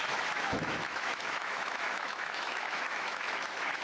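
Theatre audience applauding steadily, a round of clapping for an actor's exit. A stage door shuts with a low thud about a second in.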